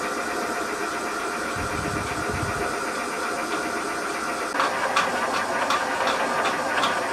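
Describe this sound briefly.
Myford Super 7 lathe running.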